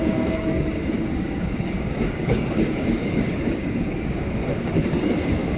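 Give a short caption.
KAI passenger train coaches rolling past close by: a loud, steady rush and rumble of wheels on rail.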